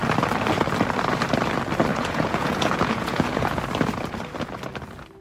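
Rain pattering on the fabric of a rooftop tent, heard from inside the tent: a dense, even patter of drops that fades near the end and cuts off abruptly.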